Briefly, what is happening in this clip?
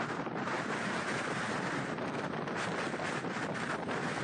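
Wind buffeting the microphone of a moving two-wheeler.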